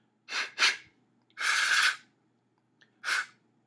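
Sharp breathy puffs of air blown through the bore of a freshly drilled carrot, four in all: two quick ones, a longer one of about half a second, then one more. They are blown to clear loose bits of carrot out of the bore.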